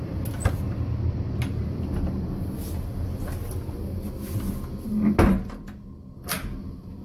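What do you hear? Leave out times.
A train car's bathroom door being handled.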